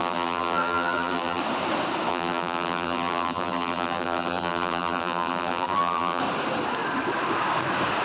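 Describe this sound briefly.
Rushing, churning water in a Klarer Crazy River wild-water slide, sloshing and splashing close around the rider.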